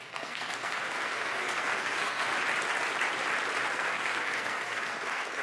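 Audience applauding: clapping starts abruptly and holds steady, easing off slightly near the end.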